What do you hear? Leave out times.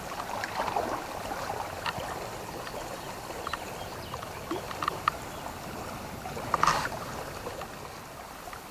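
River water running steadily, with soft splashes and sloshing of water now and then, as from wading through the current.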